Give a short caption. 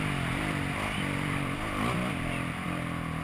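Dirt bike engine revving hard and easing off over and over as it is ridden on a steep dirt track, heard from a helmet-mounted camera.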